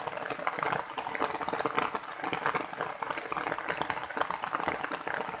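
Rain falling steadily: a dense, even patter of many small drops.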